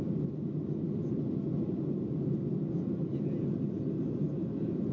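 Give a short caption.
Steady cabin noise of a Boeing 737-700 in the climb after takeoff: its CFM56-7B turbofans and the airflow make an even, low rushing sound, with a faint steady hum over it.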